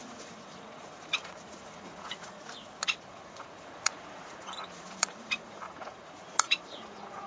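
Caged cockatiels making about a dozen scattered, short, sharp clicks and a few brief high chirps over a quiet steady background.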